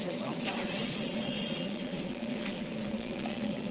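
Steady low hum with a hiss from a gas-fired tantuni griddle station, its burner flame burning under the domed steel griddle.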